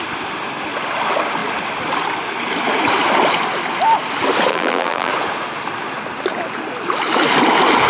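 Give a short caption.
Small, soft waves lapping and washing up over sand at the water's edge.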